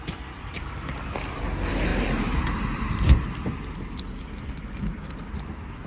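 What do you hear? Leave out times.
A car passes on the road.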